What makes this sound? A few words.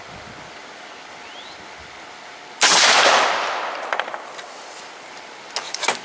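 rifle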